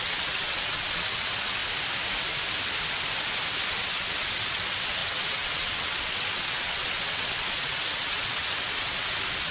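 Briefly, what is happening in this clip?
Waterfall and stream water rushing over rocks: a steady, loud hiss, strongest in the high end, unchanging throughout.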